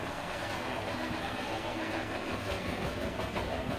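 Steady street traffic noise: a continuous rumble of passing vehicle engines.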